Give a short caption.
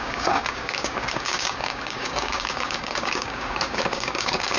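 Metallized anti-static bag crinkling and crackling as it is handled and unwrapped in the hands: an irregular run of sharp crinkles with no pauses.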